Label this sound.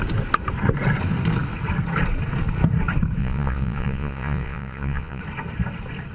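sailboat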